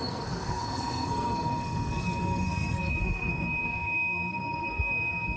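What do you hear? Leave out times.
Railcars rolling past with their wheels squealing: several steady high squeal tones over a continuous rumble, the tones dropping out and changing pitch now and then.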